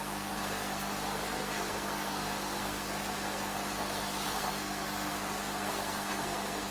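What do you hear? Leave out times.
Steady electric hum with an even hiss from running aquarium equipment: air pumps and bubbling aeration in the tanks.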